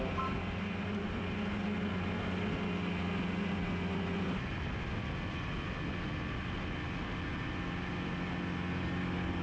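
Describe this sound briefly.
Ski-Doo Tundra snowmobile engine running steadily as it drives through snow, its pitch shifting up and down with the throttle.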